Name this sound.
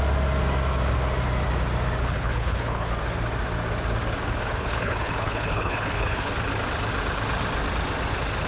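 tractor engine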